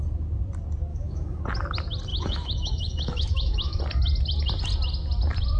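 Birds chirping: a fast run of short, high, downward-sliding chirps that starts about one and a half seconds in and keeps going, over a faint low rumble.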